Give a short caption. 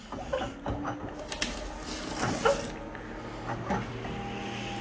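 Office photocopier scanning a fabric original.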